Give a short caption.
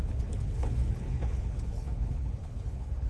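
4x4 vehicle driving on a rough dirt track, heard from inside the cabin: a steady low rumble of engine and tyres.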